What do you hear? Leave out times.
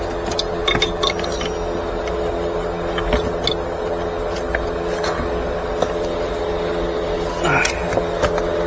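Scattered plastic clicks and knocks as a car's cabin blower motor is pushed into its HVAC housing and twisted to lock it in, over a steady low hum.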